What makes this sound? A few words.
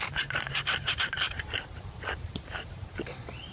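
spice grinder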